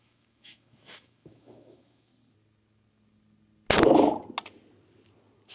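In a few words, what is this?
rifle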